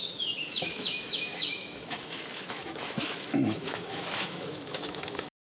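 A bird singing a quick series of about five repeated, downward-sliding high notes over steady outdoor background noise, followed by a brief low sound about three and a half seconds in; the sound cuts off shortly before the end.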